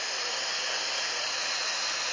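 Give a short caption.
Loud, steady FM static hiss from a Sangean portable HD Radio's speaker, tuned to 90.1 FM where no station is coming in.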